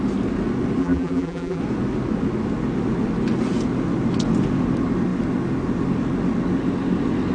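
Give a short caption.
Road and engine noise of a moving car heard from inside the cabin, a steady rumble growing gradually louder.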